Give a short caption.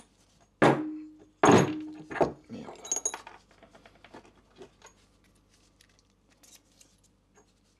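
Metal transaxle parts clinking and knocking as they are fitted by hand.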